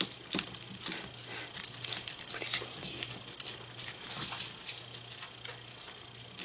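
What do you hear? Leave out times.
Guinea pigs chewing cucumber pieces: irregular crisp crunches and nibbling clicks, over a faint steady hum.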